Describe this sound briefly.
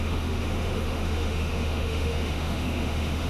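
Tata Hitachi EX215 hydraulic excavator running steadily under load with a low engine hum, while its steel bucket digs and scrapes through loose rock.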